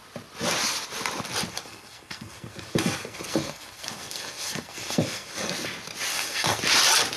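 Hands pulling and pushing a rubber wheelbarrow tyre on its steel rim: irregular knocks and thumps of rubber and rim, with rubbing, and a longer scraping rub near the end.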